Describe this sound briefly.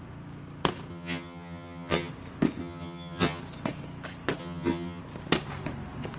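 A big inflatable play ball bounces on a concrete driveway and is slapped back and forth by hand in a rally.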